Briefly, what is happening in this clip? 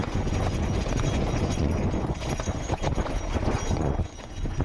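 Gravel bike riding over a rutted, rocky dirt road: wide knobby tyres crunching on loose gravel, with a constant clatter of knocks and rattles as the steel frame and fittings jolt over stones and ruts, over a steady low rumble.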